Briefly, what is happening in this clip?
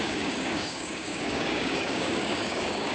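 Freight cars of a Florida East Coast Railway train rolling past close by: a loud, steady rumble and clatter of steel wheels on the rails.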